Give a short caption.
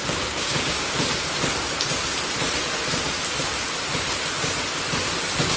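Boxing sparring: padded gloves thudding on gloves and headgear and feet scuffing the ring canvas in irregular soft thumps, over a steady rain-like hiss.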